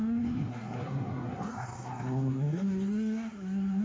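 Rally car engine revving hard through a loose-surface corner, its pitch dipping and then stepping back up with throttle and gear changes, with a brief hiss about two seconds in.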